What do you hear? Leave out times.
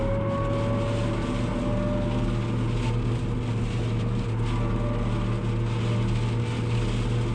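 A New Holland TM165 tractor's diesel engine running steadily while driving, heard from inside the cab.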